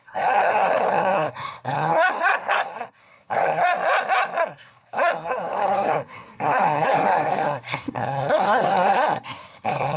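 A dog growling and snarling at its own reflection in a mirror, in about seven rough, wavering bouts of a second or so each, with short breaks between.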